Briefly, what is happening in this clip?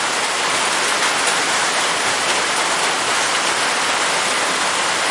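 A steady rushing hiss with no pitch, and a few sharp metal clinks from hand tools at the grinder base.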